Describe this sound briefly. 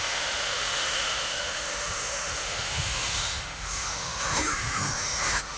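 Angle grinder with a sanding disc running against wooden planks, a steady rasping hiss as it sands the wood.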